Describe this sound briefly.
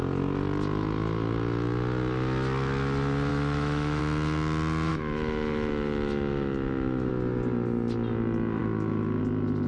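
A small underbone motorcycle's engine heard from the rider's seat while riding, its pitch rising and falling with the throttle.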